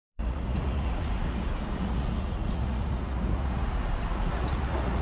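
Street noise: a steady low rumble of road traffic that starts abruptly about half a second in and cuts off abruptly just before the end, with faint light ticks about twice a second.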